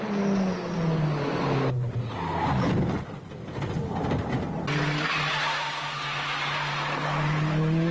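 Rally car engines running at high revs, rising and falling through gear changes, with tyres skidding. The sound changes abruptly twice as one clip cuts to the next.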